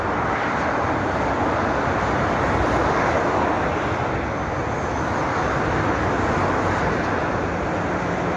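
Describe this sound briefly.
Steady rush of motorway traffic: continuous tyre and engine noise from cars passing at speed in both directions.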